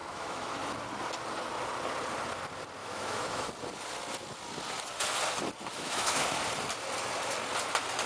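Wind buffeting the microphone over a steady rushing hiss, growing louder about two-thirds of the way through.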